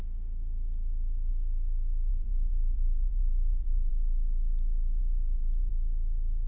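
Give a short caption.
Steady low rumble or hum, with a few faint clicks and taps over it.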